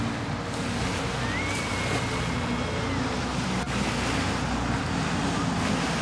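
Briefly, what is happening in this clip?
Jet ski engine running as the watercraft carves turns past, its note rising and falling over a steady wash of churning water and wind buffeting the microphone.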